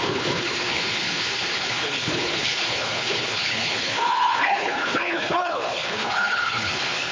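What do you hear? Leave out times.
Several electric Tamiya M-03 mini RC cars racing on carpet, their motors and gears whining in repeated rising and falling glides as they accelerate and brake through the turns, over a steady high hiss.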